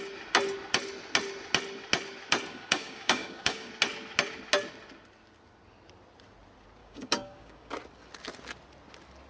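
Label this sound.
hammer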